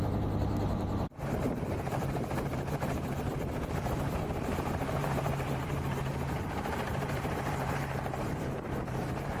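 Robinson R44 helicopter's rotor and engine running with a steady drone, heard first from inside the cabin. It breaks off abruptly about one and a half seconds in and resumes as a helicopter heard from outside, running up and lifting off the pad.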